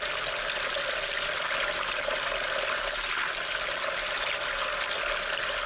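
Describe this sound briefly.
Steady rain falling: an even hiss with a fine patter of drops that runs on unchanged.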